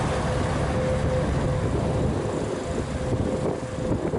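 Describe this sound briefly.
Magirus-Deutz tipper truck's air-cooled Deutz diesel engine running as the truck drives past along a sandy track, the engine note swelling as it passes.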